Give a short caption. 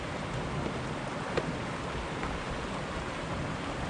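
Steady rushing of water running from a natural hot spring.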